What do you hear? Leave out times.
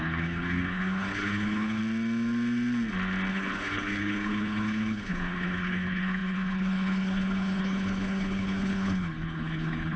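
Vehicle engine heard from onboard, pulling up through the gears.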